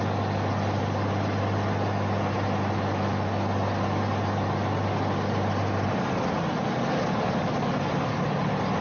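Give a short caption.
A single-engine light aircraft's propeller engine, heard from the ground as the plane passes.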